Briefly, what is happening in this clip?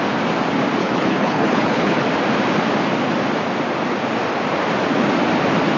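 Ocean surf.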